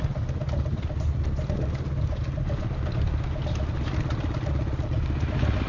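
Enduro motorcycle engine running steadily as the bike rides a rough forest trail, with a fast pulsing exhaust note and scattered clicks and clatter from the bike over the ground.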